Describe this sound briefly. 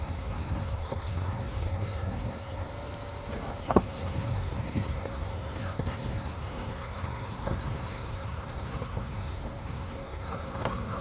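Steady, high-pitched chorus of crickets, unbroken throughout, with a few sharp clicks.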